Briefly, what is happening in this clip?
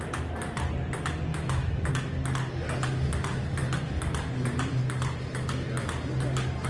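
Table tennis rally: the ball clicking off the paddles and the table in a quick, continuing run of sharp ticks.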